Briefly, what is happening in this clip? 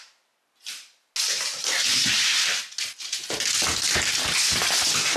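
Mame-shiba whining and yipping excitedly in greeting, with the rustle of fur and clothing as it is petted.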